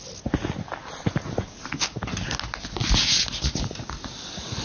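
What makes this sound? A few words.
footsteps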